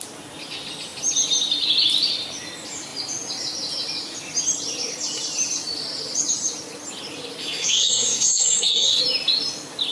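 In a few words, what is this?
songbird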